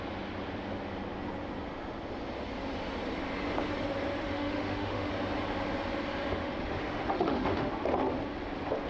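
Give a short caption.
Hitachi Zaxis 470 LCH excavator working.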